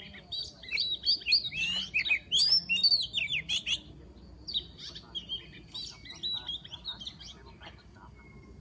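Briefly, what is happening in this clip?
Oriental magpie-robin singing.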